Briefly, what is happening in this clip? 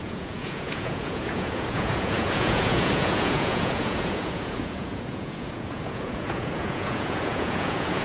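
Ocean surf.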